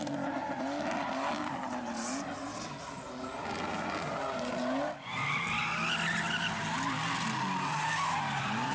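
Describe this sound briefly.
Car engines revving hard, rising and falling in pitch, with tyres squealing and skidding as cars drift on a track.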